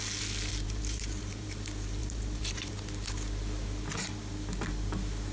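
Soft yellow slime being squeezed and pulled by hand, then pressed down into a dish: small sticky clicks and crackles, with a sharp click just after the start and a few louder ones near the end, over a steady low hum.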